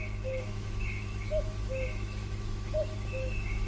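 Birds calling: a low two-note falling call repeats about every second and a half, with higher chirps between, over a steady low hum.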